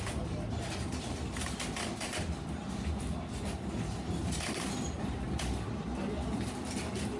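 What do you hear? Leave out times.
Narrow-gauge railway carriage running along the track, heard from inside: a steady rumble with irregular clicks and clanks from the wheels and couplings.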